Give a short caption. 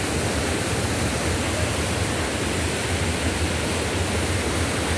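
A waterfall and the whitewater creek below it pouring over rocks: a steady rush of water with no breaks.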